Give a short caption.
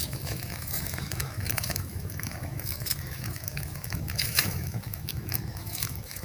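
Small kindling fire of dry twigs crackling, with irregular sharp pops and snaps as the twigs catch, over a low steady rumble.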